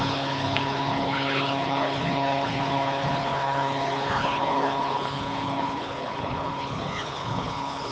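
A steady engine drone holding one pitch, which shifts and drops slightly about five seconds in, with voices over it.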